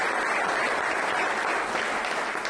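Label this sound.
applause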